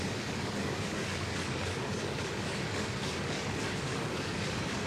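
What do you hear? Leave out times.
Loaded coal hopper cars rolling past, their steel wheels clattering steadily over the rail diamond crossing in a continuous clickety-clack.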